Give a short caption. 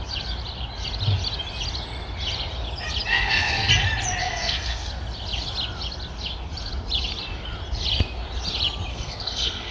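Several wild birds chirping and singing in short, overlapping phrases, over a low, uneven rumble.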